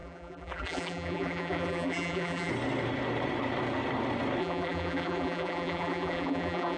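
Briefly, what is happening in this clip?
JET drill press running, its bit drilling a hole through a metal L bracket.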